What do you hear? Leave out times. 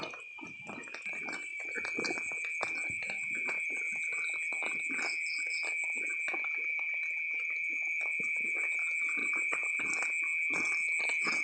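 A steady, high-pitched chorus of night insects, with fainter pulsing trills above it. Beneath it are irregular soft taps and rustles.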